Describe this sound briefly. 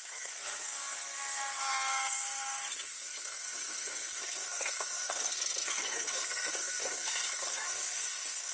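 Metalworking tool on stainless-steel sheet.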